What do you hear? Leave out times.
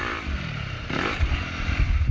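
Motocross dirt bike engine at full race pace, revving up in rising sweeps and dropping off again and again as the rider accelerates, shifts and backs off for corners.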